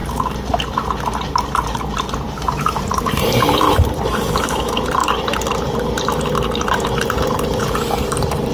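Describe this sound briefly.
Keurig coffee maker running its descale cycle, a stream of water pouring from the brew spout into a ceramic mug while the machine runs.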